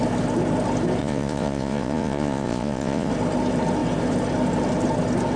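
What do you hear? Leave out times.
Aquarium water running steadily: water pouring and splashing at the surface and air bubbling from sponge filters, with a constant low hum underneath.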